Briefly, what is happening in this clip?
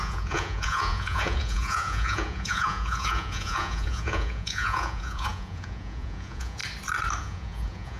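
Thin ice being bitten and chewed: a run of sharp, crisp cracks and crunches.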